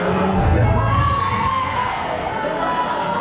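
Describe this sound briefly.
A volleyball bounced on a wooden gym floor before a serve and struck during a rally, with repeated short thumps, under many overlapping voices of players and spectators calling out and echoing in the hall.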